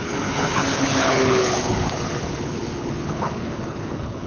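Electric motor and propeller of a large foam RC Cessna whining as it flies past, swelling about a second in and then falling in pitch as it passes.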